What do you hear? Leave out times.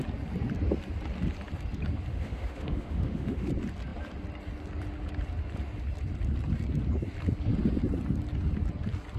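Wind buffeting a phone's microphone, a steady low rumble with a few faint knocks from handling or footsteps.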